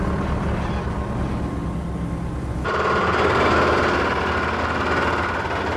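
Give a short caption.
Skid steer's diesel engine running.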